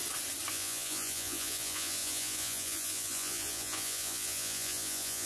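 Finely chopped onion sautéing in hot oil with mustard seeds in a pan: a steady sizzle. A steel spoon stirs it, clicking lightly against the pan a few times.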